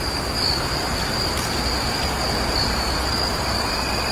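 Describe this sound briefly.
Crickets trilling steadily in one high, unbroken tone.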